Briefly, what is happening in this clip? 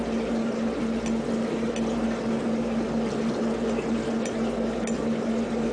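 Aquarium water pump or filter running steadily: trickling, splashing water over a constant low hum. A few faint clicks.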